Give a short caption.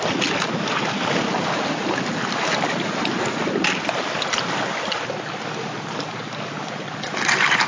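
Hands washing clams in shallow water: continuous splashing and trickling.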